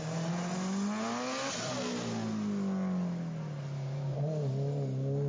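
Turbocharged Subaru Impreza hillclimb car at full throttle. The engine revs climb to a peak about one and a half seconds in, then fall away sharply, waver briefly about four seconds in, and climb again near the end.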